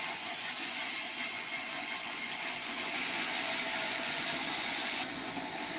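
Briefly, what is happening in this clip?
Large vertical band saw running, its blade ripping lengthwise through a log on the carriage.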